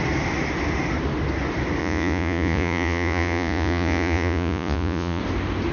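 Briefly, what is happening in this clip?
Steady road-traffic noise from a busy multi-lane road beside a metrobus stop, a constant rumble of passing cars and buses.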